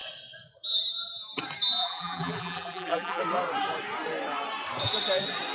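Wrestling hall hubbub: background chatter with several short, shrill whistle blasts from referees, and a single sharp thud about one and a half seconds in.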